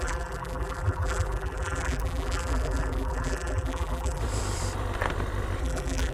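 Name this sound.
motorcycle engine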